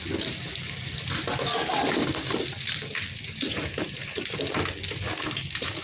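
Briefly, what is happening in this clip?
Beef lung pieces deep-frying in hot oil in a wok: a steady sizzle and crackle, with metal tongs and a perforated skimmer scraping and clinking against the pan as the cooked pieces are lifted out.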